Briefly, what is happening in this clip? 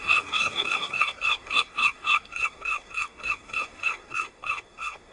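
Gulls calling.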